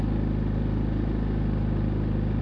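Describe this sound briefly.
Harbor Freight Predator 3500 inverter generator's single-cylinder four-stroke engine just after starting.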